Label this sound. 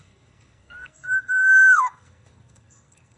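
oriole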